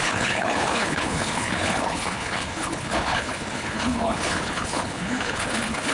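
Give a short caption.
Nordic skate blades scraping and hissing on outdoor canal ice, stroke after stroke.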